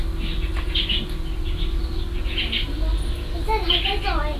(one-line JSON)
{"title": "杉福村, Hsiao Liouciou Island - Birds singing", "date": "2014-11-01 11:07:00", "description": "Birds singing, Inside the rock cave", "latitude": "22.35", "longitude": "120.37", "altitude": "38", "timezone": "Asia/Taipei"}